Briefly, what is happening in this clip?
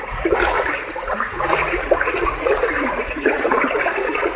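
Shallow forest stream flowing past a concrete ford, a steady rush of water.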